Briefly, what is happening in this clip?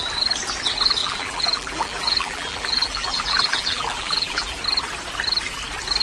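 Outdoor ambience of birds calling.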